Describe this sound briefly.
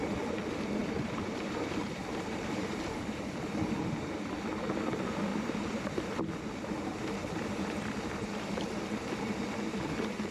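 Mountain bike ridden along a rough dirt track: a steady rumble and rattle of the tyres and the bike over the ground.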